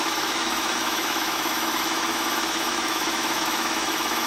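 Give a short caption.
Bell & Howell 253-A 8mm film projector running steadily, a constant mechanical hum and whirr with no change.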